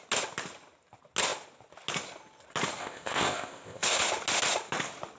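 A handgun firing a string of shots, about a dozen of them, mostly in quick pairs, with the strings tightest near the end. Each crack rings briefly.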